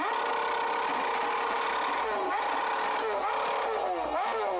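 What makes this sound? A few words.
motorcycle engine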